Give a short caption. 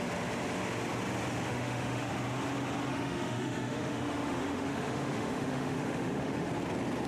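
Engines of big lifted mud trucks on tractor tires, running and revving as the trucks wade through deep floodwater.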